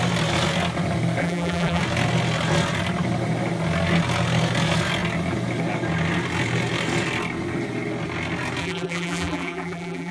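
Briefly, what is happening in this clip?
Small electric cement mixer running: a steady motor and drive hum with wet concrete tumbling in the turning drum.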